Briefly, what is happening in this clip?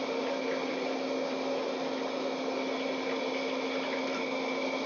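Busy stall-kitchen sound over a constant hum: a metal ladle clinking against a wok of oil in scattered light knocks.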